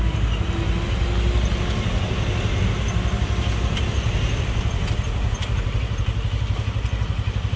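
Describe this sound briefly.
Motorcycle engine running steadily while riding along a rough dirt road.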